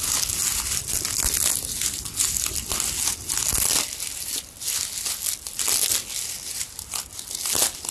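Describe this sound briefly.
Dry straw handled close to the microphone: fingers bending, snapping and crumpling the stalks, giving irregular crackles and sharp snaps.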